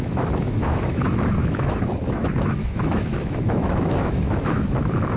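Wind buffeting a helmet-mounted GoPro microphone as a mountain bike descends a dirt trail at speed, under a steady rumble of tyres on the ground and frequent short rattles and knocks from the bike over bumps.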